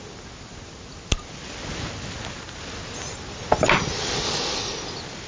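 Small fly-tying scissors snipping off the excess hackle at the vise: a sharp snip about one and a half seconds in, then a louder click with a short rustle of handling a couple of seconds later, over quiet room tone.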